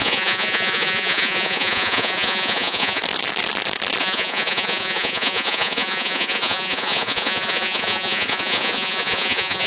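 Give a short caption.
Firework fountain burning with a steady spraying hiss and dense fine crackle.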